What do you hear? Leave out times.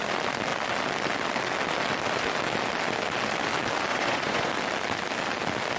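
Heavy downpour: rain falling steadily as a dense, even hiss of countless drops.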